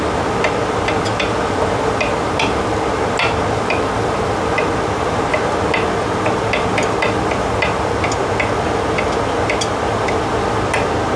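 Kitchen knife rough-chopping on a wooden cutting board: light, irregularly spaced taps, about one or two a second.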